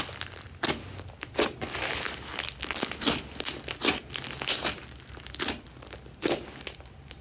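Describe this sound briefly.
Glossy slime being squeezed and kneaded by hand, giving irregular sticky clicks, crackles and pops in quick clusters.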